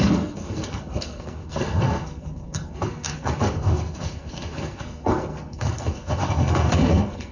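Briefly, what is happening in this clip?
A cardboard shipping box being cut open with a knife and its flaps pulled open: scraping and rustling of cardboard with scattered knocks.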